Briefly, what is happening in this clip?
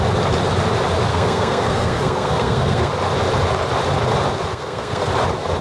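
Thunderstorm wind and heavy rain making a steady rushing noise, with wind buffeting the microphone.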